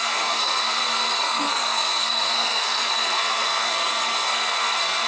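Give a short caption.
Handheld electric heat gun running steadily, blowing hot air onto an aluminum body panel to heat the dent while it is being pulled. It makes an even rush of air with a thin high whine and a low hum.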